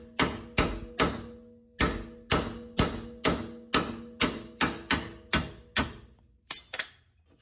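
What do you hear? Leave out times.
A small hammer strikes a lug nut threaded onto a front wheel stud of a 2000 Mustang GT, driving the stud out of the hub.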